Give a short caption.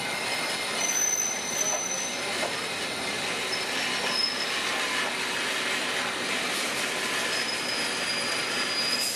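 London Underground District line S7 Stock train running past over pointwork, with a steady rumble and clatter of wheels on rail. Its wheels squeal in high whistling tones that come and go.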